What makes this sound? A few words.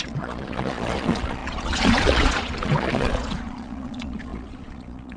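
fish splash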